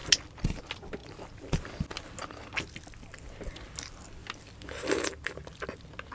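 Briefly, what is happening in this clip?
Close-miked eating sounds of two people chewing pork belly adobo and rice with their hands.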